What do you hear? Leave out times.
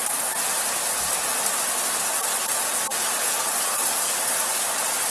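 Mira Advance ATL thermostatic electric shower running on full cold, water spraying steadily from the shower head into the cubicle, with a faint steady hum underneath. This is its post-installation commissioning run.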